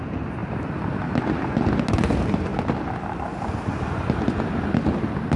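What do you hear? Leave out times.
Aerial fireworks display bursting: many sharp bangs and crackles at irregular intervals over a continuous low rumble.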